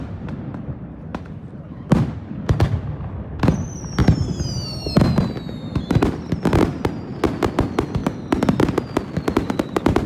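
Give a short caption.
Aerial fireworks display going off continuously: rapid bangs and crackling reports from shells and salutes.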